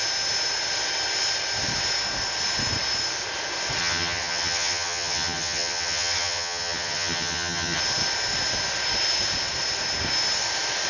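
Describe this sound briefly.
Rolls-Royce Spey turbofan engines of a Hawker Siddeley Nimrod running on the ground with a steady whine at idle.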